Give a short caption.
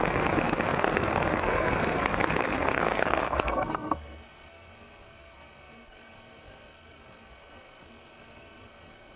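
A model airplane's OS .40 glow engine and its wheels running over grass.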